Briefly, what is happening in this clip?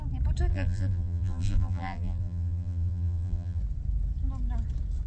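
Low, steady rumble of a Toyota Hilux pickup camper on the move, heard from inside the cab.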